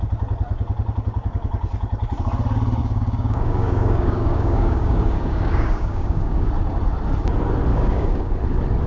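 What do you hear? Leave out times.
Motorcycle engine running under steady low wind rumble on a bike-mounted camera while riding up a hill road.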